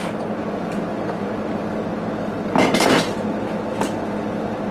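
Metal-on-metal clanks of hand tools against a part clamped in a steel bench vise: two sharp clanks close together about three seconds in, then a lighter one a second later.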